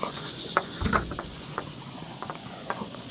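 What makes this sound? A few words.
insects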